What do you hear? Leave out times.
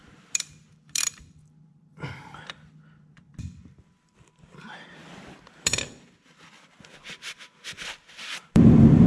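Metal clicks and knocks from a ratchet tightening the drain plug on an excavator's final drive, ending in a quick run of ratchet clicks.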